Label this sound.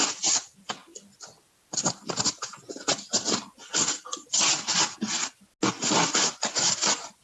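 paper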